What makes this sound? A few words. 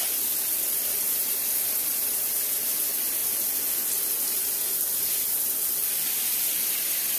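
shower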